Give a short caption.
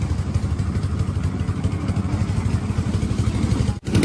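A motor engine running steadily with an even, rapid chugging pulse.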